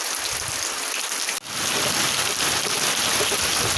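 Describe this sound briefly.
Steady rain falling and dripping off a roof edge.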